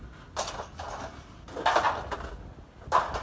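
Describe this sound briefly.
Scrap metal pieces clanking and rattling as they are dropped onto the ground, in several separate clatters.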